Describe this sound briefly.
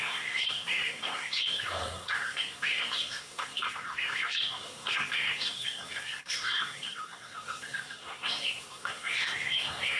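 Small pet birds chirping and chattering: a continuous run of short, high calls with occasional louder ones.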